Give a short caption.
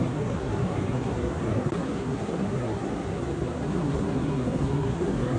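Ocean surf: a steady rushing wash of breaking waves.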